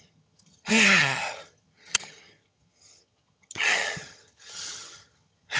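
A man breathing hard after a steep uphill climb. About a second in there is a loud, voiced sigh falling in pitch, followed later by further heavy breaths out and in as he catches his breath.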